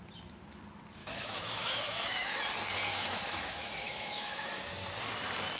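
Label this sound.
RC car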